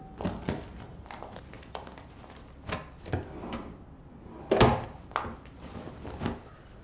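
Scattered soft thuds and taps of a person moving about a quiet room, the loudest about five seconds in.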